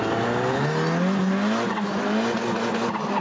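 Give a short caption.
Ford Sierra Cosworth's turbocharged 2.0-litre four-cylinder engine heard from inside the cabin, revving up and down over and over as the car is drifted, with tyres squealing.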